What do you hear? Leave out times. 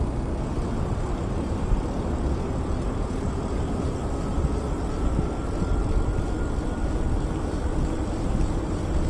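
Wind rumbling on the microphone and steady tyre noise from an e-bike riding along a paved path.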